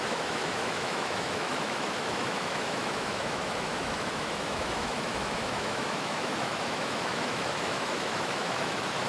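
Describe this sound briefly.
Clear river water rushing over stones in shallow rapids.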